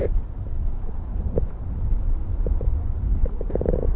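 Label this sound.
rumble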